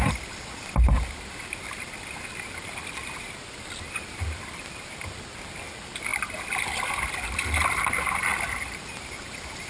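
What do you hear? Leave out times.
Kayak paddling on a calm river: paddle blades dipping and splashing in short, recurring strokes, with a few dull thumps against the kayak.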